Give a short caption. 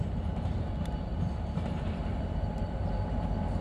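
NIR 111 Class diesel-electric locomotive running light, its EMD two-stroke V12 diesel engine running as it approaches.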